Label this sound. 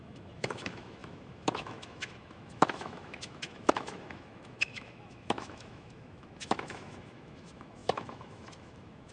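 tennis rally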